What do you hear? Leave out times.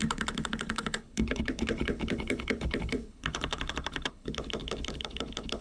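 CZC Reaper mechanical keyboard with TTC Red linear switches being typed on: first several short separate runs of key clicks with brief pauses.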